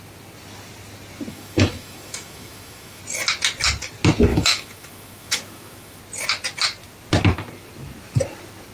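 Scissors snipping and clicking in two short clusters, with a few separate light taps, as small strips of fabric are cut and handled on a cutting mat.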